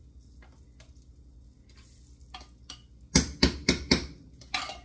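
A metal can of condensed cream of broccoli soup being emptied into a skillet: a few faint clicks, then about halfway in a quick run of about five sharp metal knocks, and two more a little later, as the can is knocked against the pan to shake out the thick soup.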